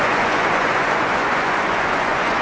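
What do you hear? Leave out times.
Crowd applause.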